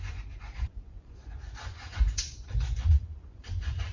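A knife cutting a mango on a plastic cutting board: a run of faint scraping strokes, the sharpest a little after the middle, with a few soft knocks of the knife and fruit on the board.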